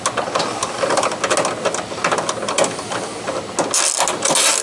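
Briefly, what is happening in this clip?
Ratchet with an 8 mm socket clicking in several short spells as nuts are loosened, with metal clinks between the spells.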